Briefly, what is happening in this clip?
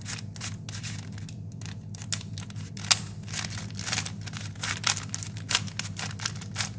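Plastic 3x3 stickerless Rubik's cube being turned by hand.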